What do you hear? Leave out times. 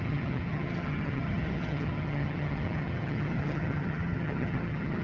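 Steady road and engine rumble of a moving car at cruising speed, heard from inside the vehicle.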